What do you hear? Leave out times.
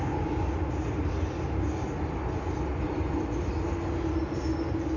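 Cabin noise of an MTR M-Train electric multiple unit under way: a steady rumble of wheels on rail with a constant hum underneath.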